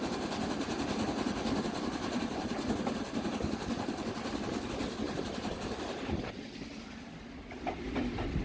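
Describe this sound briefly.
Three-cylinder Peppercorn A1 Pacific steam locomotive 60163 Tornado running under steam on a climb, heard from its footplate: a loud, steady rush of exhaust, motion and wheels on rail.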